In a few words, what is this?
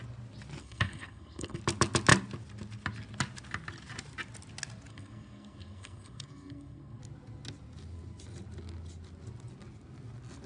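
plastic parts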